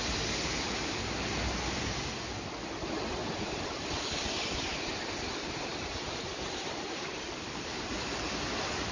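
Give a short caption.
The flooded Volme river rushing: fast, swollen brown water making a steady, even noise. Its level shifts a few times across the span.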